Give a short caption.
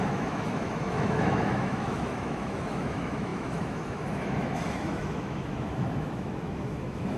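Steady low rumble of a metro train running through the station, fading slightly.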